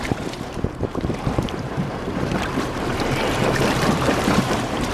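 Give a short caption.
Water splashing against the side of a boat as a blue marlin thrashes alongside and is grabbed by the bill, under wind buffeting the microphone.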